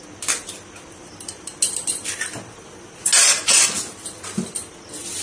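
An egg being tapped and cracked on the rim of a stainless steel mixing bowl: a series of sharp metallic taps and clinks, the loudest ones about three seconds in.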